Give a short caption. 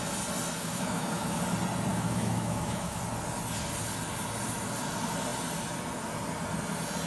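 Oxy-fuel torch flame hissing steadily as it heats a steel bar.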